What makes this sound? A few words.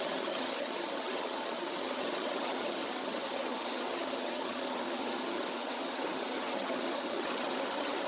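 spray gun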